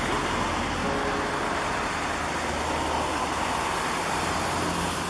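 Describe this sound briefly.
Road traffic noise.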